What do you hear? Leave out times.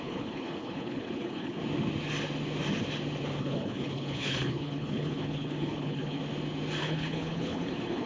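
Car engine and tyre noise inside the cabin while driving at road speed.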